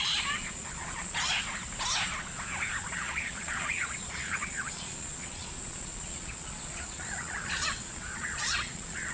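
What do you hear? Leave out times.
Bush quail calling.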